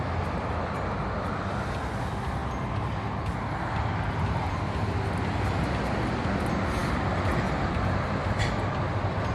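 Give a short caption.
Motorway traffic: a steady, even rush of passing cars and trucks with no breaks.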